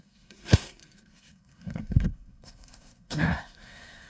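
Handling sounds of a metal cooking pot being tipped out and set down upside down on a bed of dry leaves: a sharp click, then a few dull thumps with leaf rustling.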